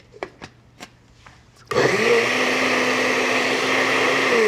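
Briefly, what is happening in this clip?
Countertop blender puréeing salsa roja of charred tomatoes, onion, garlic and chipotles: a few light clicks and knocks.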